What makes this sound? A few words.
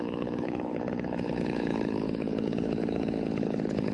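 chainsaw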